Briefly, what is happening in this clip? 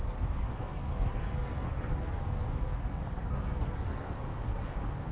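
Steady wind rush and rumble from riding a bicycle, with wind buffeting the microphone and the tyres running on the asphalt.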